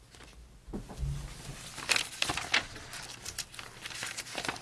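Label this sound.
paper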